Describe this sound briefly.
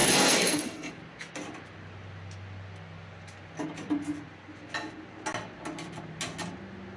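Metal clanks, taps and clicks of a hand tool working on a metal-cutting band saw as its blade guide bar is refitted.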